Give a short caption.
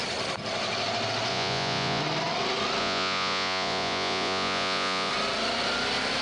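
Lexus SC400's 1UZ-FE V8 engine running on a freshly fitted fuel pump.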